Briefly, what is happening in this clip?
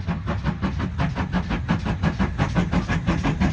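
GWR 0-6-0 pannier tank locomotive 9681 working a goods train toward the listener, its even, rapid exhaust beats growing steadily louder as it approaches.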